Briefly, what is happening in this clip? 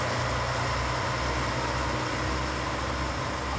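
KTR001 Tango Explorer diesel railcar engines idling.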